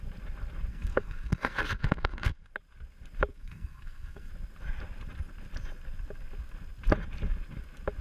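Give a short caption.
Mountain bike descending a dirt singletrack: tyres rumbling over the trail with frequent rattles and knocks from the bike over bumps, and wind buffeting the microphone.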